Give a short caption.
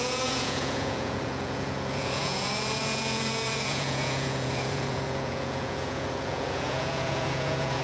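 Chainsaw revving up and dropping back in short bursts, several times.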